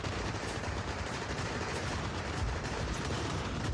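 Rapid, continuous gunfire, the shots running together without a break.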